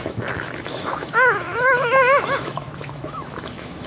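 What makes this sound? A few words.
puppy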